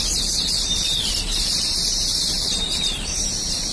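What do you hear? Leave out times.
Small birds chirping and twittering, a dense, continuous chorus of quick high notes.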